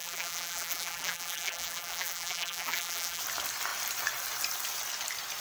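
Bran-coated liver slices deep-frying in a pan of very hot oil: a steady sizzle with many small crackles and pops throughout.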